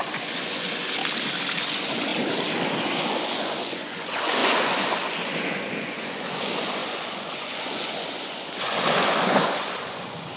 Breskens, Nederlands - The sea
Sound of the sea on the Breskens beach, and a lot of plovers walking around me.
17 February 2019, 13:30